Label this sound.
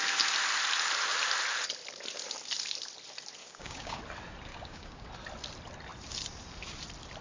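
water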